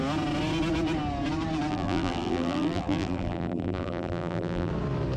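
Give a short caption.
Dirt bike engines revving hard, their pitch rising and falling over and over as the bikes accelerate and back off, with two engine notes crossing each other at times.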